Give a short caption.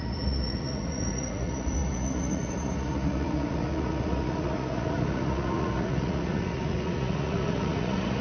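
Helicopter engine and rotor running up after start, heard inside the cabin: a high whine climbs steadily in pitch over a low drone as the rotor gathers speed, getting gradually louder.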